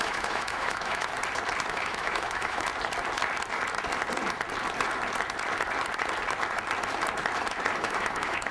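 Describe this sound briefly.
Applause from a roomful of about twenty seated people, steady dense clapping that keeps going.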